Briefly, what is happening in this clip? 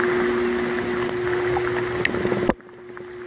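Handling and paddling noises aboard a small plastic kayak: scattered knocks, clicks and water sounds over a steady hum.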